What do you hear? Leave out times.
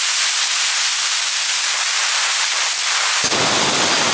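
Swiwin 240 N model jet turbine running steadily at part throttle, held at about 100 newtons of thrust: a loud rushing jet noise with a high, steady whine.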